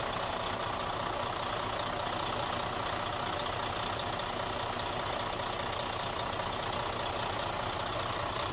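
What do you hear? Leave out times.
Detroit DD13 inline-six diesel engine of a 2014 Freightliner Cascadia idling steadily, heard close up in the open engine bay.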